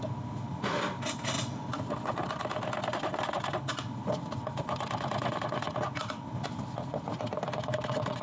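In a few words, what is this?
drink preparation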